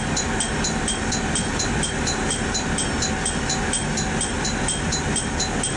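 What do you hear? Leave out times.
Noto Railway diesel railcar idling steadily at a station stop, a constant low engine hum.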